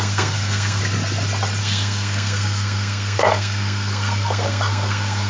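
A few sharp knocks and taps from hand work with a metal paint tin, a stirring stick and a helmet shell, over a steady low hum. The loudest knock comes about midway, another near the end.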